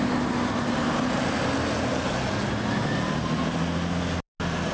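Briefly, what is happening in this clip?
Busy city street traffic noise, with a double-decker electric tram passing close by and low engine hums from road vehicles.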